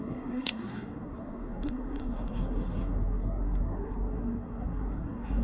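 Handling sounds from a spinning rod and reel: one sharp click about half a second in, then faint scattered ticks over a low steady rumble.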